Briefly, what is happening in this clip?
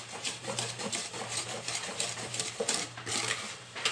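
Metal wire whisk beating cake batter by hand in a plastic bowl.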